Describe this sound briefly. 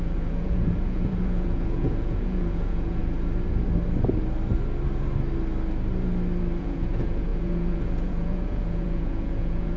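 A vehicle's engine running steadily, heard from inside the cabin as a low rumble.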